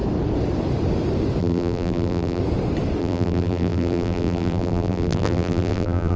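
Steady rushing of river water pouring over a spillway, a constant even wash. It is broken by a couple of sharp clicks about five seconds in.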